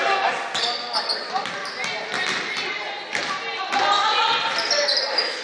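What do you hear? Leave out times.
Basketball game in a gymnasium: the ball bouncing on the hardwood court among shouting players and spectators' voices, all echoing in the large hall.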